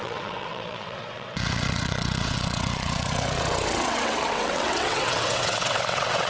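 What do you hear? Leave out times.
BK117 twin-turbine helicopter flying low past, its rotor and engine note loud and steady.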